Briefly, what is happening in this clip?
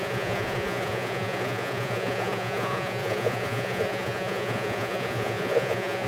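Steady, even room hum and hiss from a machine running in the background, unchanging throughout.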